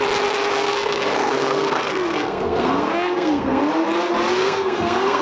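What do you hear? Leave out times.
Cadillac CTS-V's V8 revving high and held near the top of its range while the car drifts, its rear tyres squealing and spinning.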